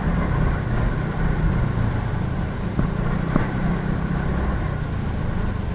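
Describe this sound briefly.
Motorcycle engine running steadily at low speed, heard from on the bike.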